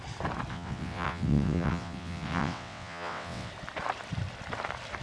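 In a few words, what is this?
footsteps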